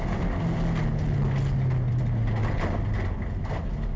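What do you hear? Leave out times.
VW Golf Mk2 autocross car's engine heard loud from inside its cabin, running hard under racing load.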